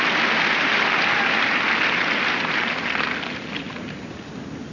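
Tennis crowd applauding after a point, fading out about three and a half seconds in.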